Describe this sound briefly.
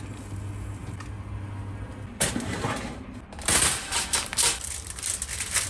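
Metal oven rack and foil-lined baking tray clattering and scraping in bursts.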